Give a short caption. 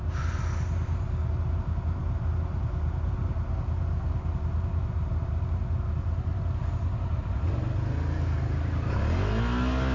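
Can-Am Outlander 1000 XMR ATV's V-twin engine running steadily at low revs.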